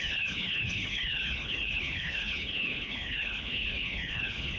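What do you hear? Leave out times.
Building fire alarm sounder of a department store's fire alarm system, still sounding after a fire inside.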